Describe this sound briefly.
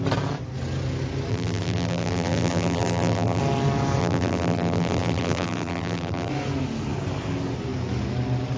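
Race car engines running hard on track, their pitch rising and falling again and again as they rev up and back off.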